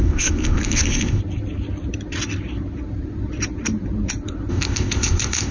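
Safety clutch of a Makita DHR242 rotary hammer turned by hand, its metal halves slipping over each other with light metallic clicks. The clicks are scattered at first, then come in a quick run near the end. This is how the overload clutch gives way when the bit jams.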